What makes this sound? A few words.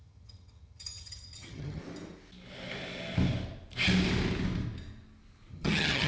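power drill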